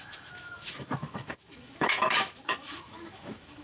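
Wooden boards being laid down one by one on a concrete floor, knocking and clattering against the floor and each other, with the loudest clatter about two seconds in.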